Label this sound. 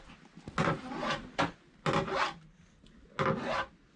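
hand saw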